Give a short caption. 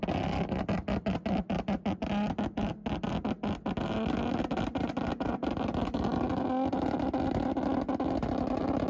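Nissan 350Z's V6 held at high revs on a two-step launch limiter, its exhaust crackling and banging rapidly as it shoots flames.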